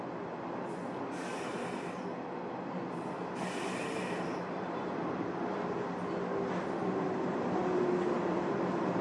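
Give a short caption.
Running noise of a JR West 201 series electric train heard from inside the car: a steady hum and rumble.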